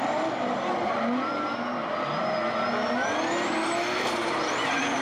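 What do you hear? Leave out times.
Two drift cars in a tandem run: high-revving engines rising and falling in pitch again and again as the drivers work the throttle, over the steady hiss and squeal of tyres sliding sideways.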